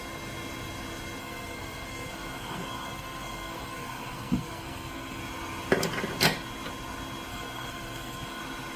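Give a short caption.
Dyna Myte DM3000 CNC lathe running with its spindle turning.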